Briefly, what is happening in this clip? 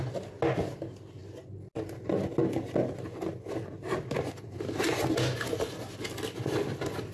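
Hands handling and opening a cardboard toy box: irregular scraping, tapping and rustling of cardboard and packaging.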